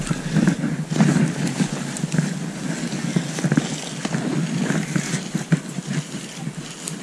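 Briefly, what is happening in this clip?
A spade cutting and levering into grassy turf and soil, a run of short scrapes and thuds as a plug is dug out.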